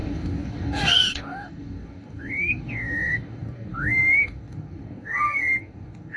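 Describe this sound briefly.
Indian ringneck parakeets whistling: dozens of short single notes that rise or fall.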